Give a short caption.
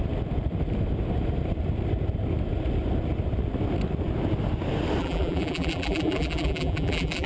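Wind buffeting the microphone of a camera on a moving bicycle: a loud, steady rumble broken by frequent crackling gusts.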